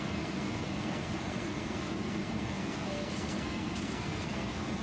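Steady low hum inside a Boeing 777-300ER airliner cabin during pushback from the gate, with a few faint high ticks about three seconds in.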